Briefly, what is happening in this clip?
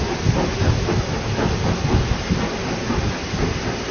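Barton Wright 0-6-0 steam locomotive pulling a train away, steam hissing steadily with exhaust chuffs coming in a loose beat as the coaches roll past.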